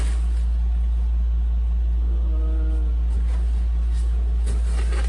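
A steady low hum, with faint rustling of plastic wrap and styrofoam packing as a foam model-airplane fuselage is handled, once at the start and again near the end.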